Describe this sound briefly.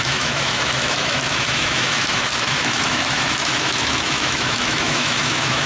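Model train running on the layout track: a steady rolling hiss dotted with many small clicks from the wheels over the rails and joints, over a low, steady motor hum.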